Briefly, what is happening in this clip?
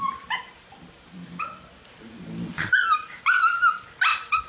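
Puppies play-fighting.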